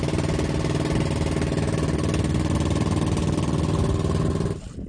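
Motorboat engine running steadily at a constant speed, then stopping abruptly near the end.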